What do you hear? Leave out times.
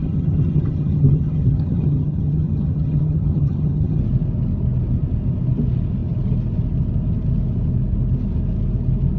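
Steady low rumble of road and engine noise inside a moving car's cabin, driving on a wet road.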